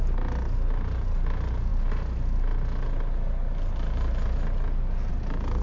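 Trawler's twin inboard engines running in gear at low throttle as the boat pulls away from the dock: a steady low rumble.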